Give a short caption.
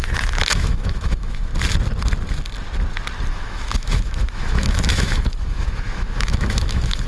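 Typhoon eyewall wind and heavy rain: a steady low rumble of gusts buffeting the microphone under a continuous hiss of driving rain.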